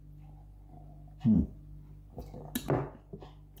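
A man sipping beer quietly, then a short "hmm" with falling pitch about one and a half seconds in, and a sharp knock near three seconds as the glass is set down on the tabletop.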